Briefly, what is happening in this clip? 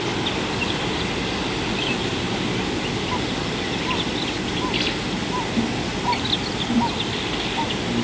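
Wild birds calling: scattered high chirps and trills throughout.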